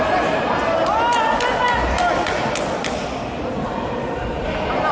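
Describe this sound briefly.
Indoor wrestling arena.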